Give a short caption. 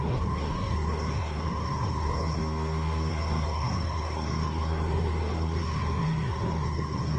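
Tricopter's electric motors and propellers running steadily in flight: a constant hum of several tones, with a faint steady high whine above it.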